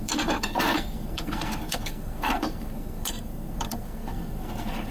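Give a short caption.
Coffee beans rattling and clicking in a small metal hand-roasting pan shaken over a camp gas stove, with more metallic clinks and a dull knock as the beans are handled in a metal cup.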